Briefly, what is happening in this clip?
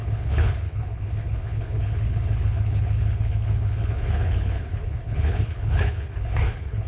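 Early Ford Bronco's V8 engine running steadily with a knock, which the mechanic listening to it diagnoses as piston slap.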